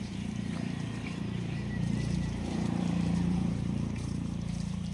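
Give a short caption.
Water from a hose spraying against a truck's wheels and underside, hissing and splashing, over a motor humming steadily.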